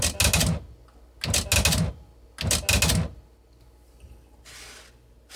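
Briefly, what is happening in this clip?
Smith Corona PWP 3 word processor's daisy-wheel printer printing text.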